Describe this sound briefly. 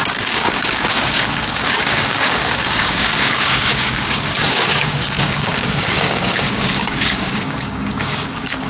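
Close-up eating sounds of a man working through a huge multi-patty cheeseburger: wet chewing and lip-smacking, heard as a steady scatter of short clicks and crackles. Paper wrapper crinkles now and then.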